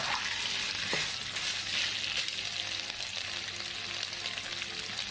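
Catfish pieces in red curry paste sizzling in hot oil in a nonstick wok, a steady frying hiss, with a single knock about a second in.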